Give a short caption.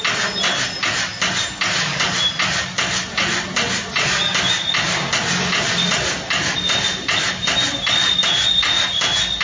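Automatic pancake and spring roll wrapper machine running.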